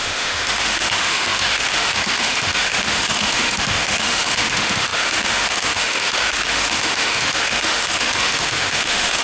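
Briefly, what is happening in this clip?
HO-scale model trains running on KATO Unitrack.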